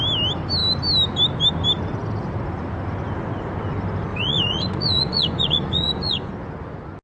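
Oriental magpie-robin singing: two phrases of varied, sliding whistled notes a couple of seconds apart, over a steady low background rumble. The sound cuts off suddenly near the end.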